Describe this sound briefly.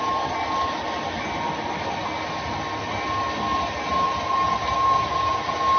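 Model freight train rolling past on the layout track: a steady rolling rumble from the cars' wheels, with a thin pulsing whine.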